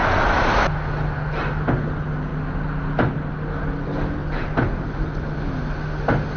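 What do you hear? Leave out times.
Street traffic on a busy city road: cars and a pickup passing.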